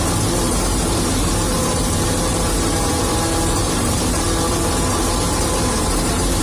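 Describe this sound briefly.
Fortschritt E-281 forage harvester's diesel engine and cutting machinery running steadily under load while harvesting maize, heard from inside the cab.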